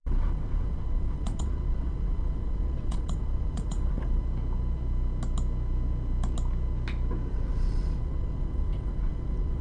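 A dozen or so light, sharp clicks at irregular intervals over a steady low electrical hum, with a momentary dropout of all sound just after the start.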